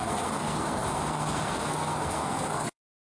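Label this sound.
jet engine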